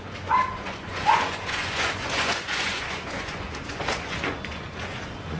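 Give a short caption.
Household cleaning noises.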